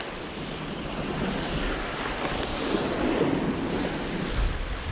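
Sea surf washing and breaking over shoreline rocks, with strong wind buffeting the microphone; a heavier gust of wind rumbles on the microphone near the end.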